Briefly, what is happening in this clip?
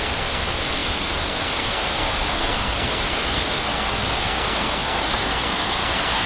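Steady rushing wind noise.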